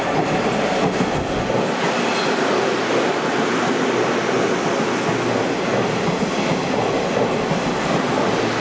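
JR West 201 series electric multiple unit passing through a station platform without stopping: a steady, loud rumble of wheels and carriages going by close at hand. A single sharp click comes near the end.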